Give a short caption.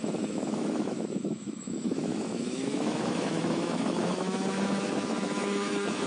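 Propeller-driven brushless DC motors of a home-made wire-riding model air train running.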